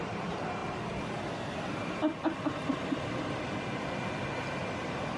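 Steady fan-like noise, with a few short, soft murmurs and clicks a little over one and a half seconds in.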